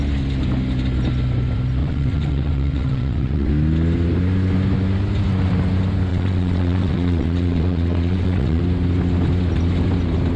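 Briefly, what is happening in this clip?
Side-by-side UTV engine running while driving a dirt trail.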